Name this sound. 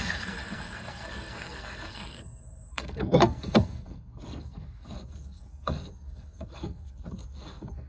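drill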